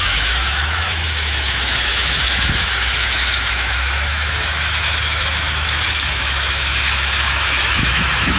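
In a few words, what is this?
power trowel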